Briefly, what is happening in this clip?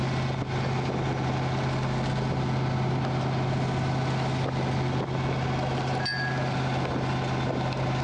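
Fishing boat's engine running steadily.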